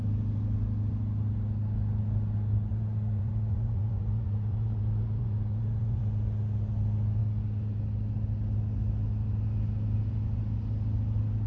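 1975 Volkswagen Type 2 camper van's rear air-cooled flat-four engine droning steadily with road and wind noise, heard inside the cab while cruising at motorway speed.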